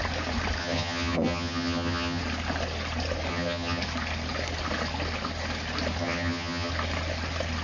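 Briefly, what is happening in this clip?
Walnut halves crushed with a small cut-glass tumbler in a glass bowl.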